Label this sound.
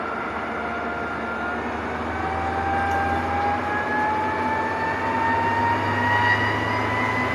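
train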